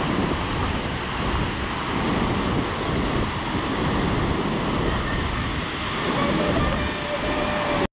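River water rushing loudly through whitewater rapids, a steady dense roar with wind buffeting the microphone. The sound drops out for a moment near the end.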